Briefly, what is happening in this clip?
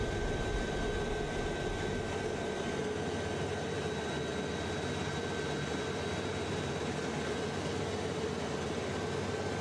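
Aérospatiale SA 315B Lama helicopter in flight, heard from inside the cabin: a steady drone of rotor and turbine with a thin high whine over it.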